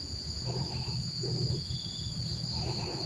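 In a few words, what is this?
insects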